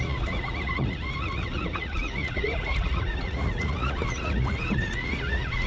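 Conventional fishing reel with a line counter being cranked in, giving a continuous high whine that wavers quickly up and down in pitch.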